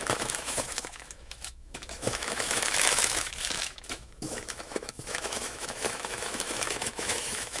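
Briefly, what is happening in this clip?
Crumpled newspaper packing crinkling and rustling as hands dig it out of a shipping box, in uneven bursts with brief pauses.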